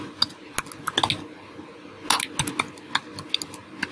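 Typing on a computer keyboard: a run of quick key clicks, with a pause of about a second midway before the clicking resumes.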